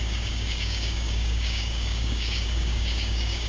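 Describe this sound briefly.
A night chorus of katydids calling, with rhythmic buzzy pulses repeating over and over, and a low steady hum underneath.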